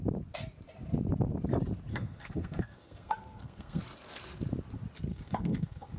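Wind buffeting the microphone in an uneven rumble, with a few light clinks and knocks as metal camp cookset pots are nested and packed into their stuff sacks.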